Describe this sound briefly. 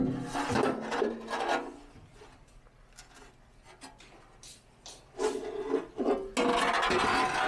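Socket ratchet clicking in short runs as the oil pan bolts are backed out.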